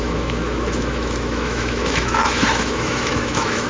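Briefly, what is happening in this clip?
Silicone spatula stirring thick hot-process soap paste at the Vaseline stage in a crock pot: soft squishing with a few faint scrapes against the crock, over a steady low hum.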